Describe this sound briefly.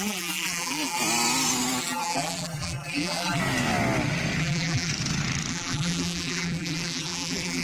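Several motocross bikes racing on a dirt track. Their engines rev up and drop back over and over as the riders work the throttle and shift through the gears, with the sounds of several bikes overlapping.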